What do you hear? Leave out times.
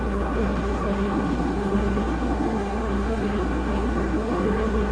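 A steady hum with a hiss under it, an even drone of several held tones that does not change.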